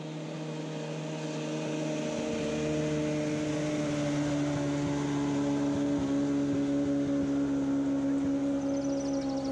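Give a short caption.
Outboard motor of a small flat-bottom river boat running at speed as the boat passes.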